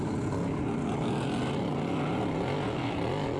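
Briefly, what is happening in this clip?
FXT-class racing lawn mower engine, heard close from the driver's seat, running hard under load.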